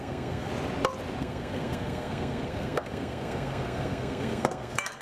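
Sliced peaches sizzling as they drop into hot browned butter in a stainless steel pan, a steady hiss, with a few sharp clinks of a metal spoon against the steel bowl.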